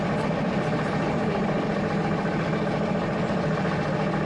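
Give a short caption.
Cabin noise inside a ZiU-682G-016.05 trolleybus: a steady hum from the vehicle's electrical drive and running gear, even throughout.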